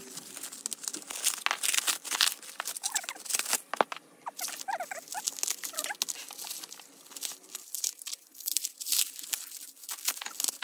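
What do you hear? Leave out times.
Bubble wrap crinkling and crackling in quick irregular bursts as it is slit with a utility knife and peeled off stacked albums.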